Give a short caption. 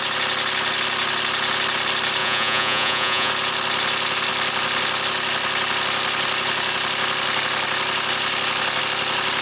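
Kubota V1105 turbo diesel engine running steadily at a constant speed on a test stand.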